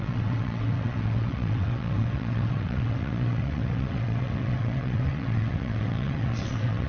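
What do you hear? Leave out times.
A steady low hum.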